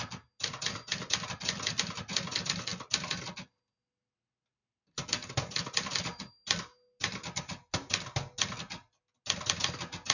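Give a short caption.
Brother Charger 11 manual portable typewriter typed on at speed.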